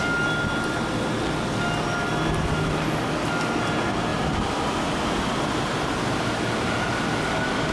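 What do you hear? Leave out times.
Steady rumble and hum of a busy train station.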